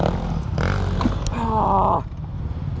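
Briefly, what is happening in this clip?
Motocross bike engines revving up and down in pitch over rough ground.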